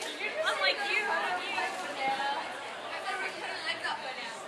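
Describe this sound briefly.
Several people's voices chattering at once in a large echoing hall, with a few faint clicks among them.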